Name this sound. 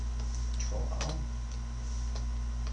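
computer keyboard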